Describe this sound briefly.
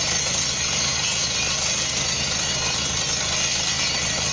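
Truck-mounted water-well drilling rig running steadily while air-drilling a borehole, its engine and drilling gear making a loud, even din with a steady high whine over it.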